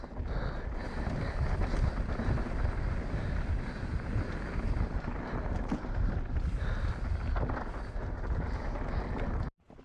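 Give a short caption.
Mountain bike descending a leaf-covered dirt singletrack at speed: wind rushing over the microphone, with tyres rolling and the bike rattling over the trail.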